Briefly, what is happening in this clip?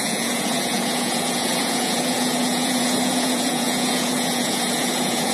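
Industrial air compressor running steadily: a loud, even hiss of machine noise with a faint low hum that comes and goes.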